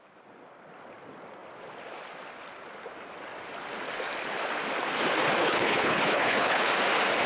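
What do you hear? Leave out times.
Ocean waves washing in, fading up from silence.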